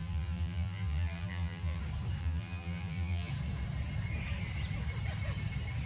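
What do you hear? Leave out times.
Outdoor ambience: a steady high-pitched insect drone over a constant low rumble, with a few faint chirps.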